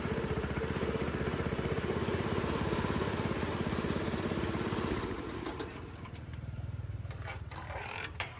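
Small engine driving a sugarcane juice press's rollers runs loud and fast while cane is pressed, then drops to a quieter idle about four and a half seconds in. A few sharp clicks come near the end from the steel juice tray being handled.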